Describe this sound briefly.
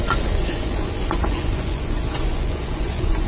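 A steady high-pitched insect drone, like crickets, with a dozen or so sharp clicks scattered through it and a few faint short chirps.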